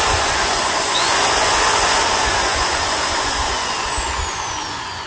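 Makita HP2040 corded hammer drill running with no load at speed. Its motor and fan whine dips and recovers briefly about a second in, then the trigger is let go and the drill coasts down, the whine falling in pitch and fading. The fan has fine-pitch blades and slotted vents meant to keep its whistling down, so it doesn't scream quite as much as other drills.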